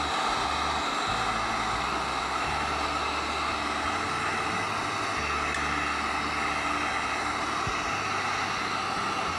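Electric heat gun running steadily, its fan blowing hot air over vinyl wrap to shrink it down and set it. A single light click about five and a half seconds in.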